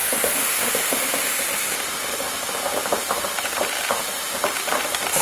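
Water simmering in a saucepan on a gas hob with a tin can of wax melting in it, making a steady bubbling hiss full of small irregular crackles and ticks.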